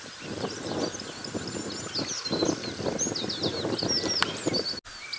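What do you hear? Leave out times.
Wild birds calling outdoors.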